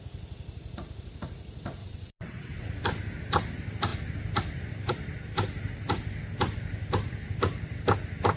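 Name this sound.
hammering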